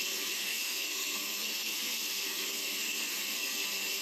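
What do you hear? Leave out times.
Vertical band saw (aara machine) running steadily while its blade rips lengthwise through a log. It makes a constant hiss with a high, steady whine.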